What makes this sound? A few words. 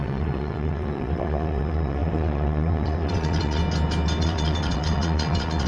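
crossing bell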